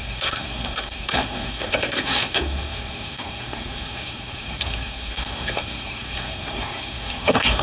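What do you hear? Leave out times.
Scattered light metallic clicks and taps as a new nickel-copper brake line is bent by hand and with line-bending pliers at a bench vise.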